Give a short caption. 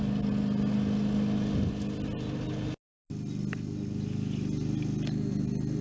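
Husqvarna ride-on lawn mower's engine running steadily at mowing speed with the deck blades cutting grass.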